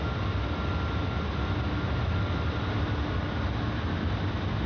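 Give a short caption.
Steady low machinery rumble on an enclosed ferry car deck, with a faint steady hum over it, as a car rolls slowly forward.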